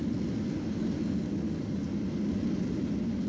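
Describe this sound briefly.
Jet airliner cabin noise during the landing rollout, with the spoilers up.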